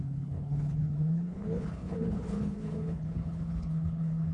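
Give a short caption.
A 1971 Ford Maverick's engine running hard around an autocross course: long stretches at steady revs, broken several times by short dips and rises in pitch as the throttle is lifted and reapplied.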